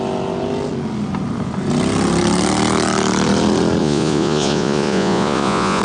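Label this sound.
lawn mower engine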